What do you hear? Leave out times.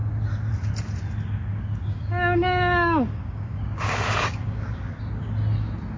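Battery-powered portable blender running with a low steady motor hum, broken by bursts of crushed ice and frozen strawberries rattling and grinding against the blades.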